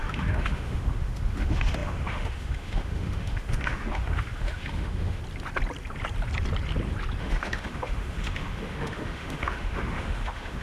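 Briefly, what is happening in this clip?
Kayak paddle strokes dipping and splashing in river water, over a steady low rumble of wind on the microphone.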